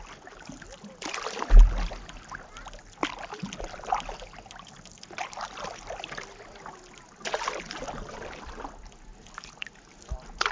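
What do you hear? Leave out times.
Paddle strokes from a stand-up paddleboard: the blade dipping and pulling through lake water in irregular swishes and splashes.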